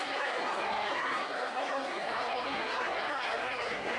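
Crowd of high-school students chattering, many voices talking over one another at once.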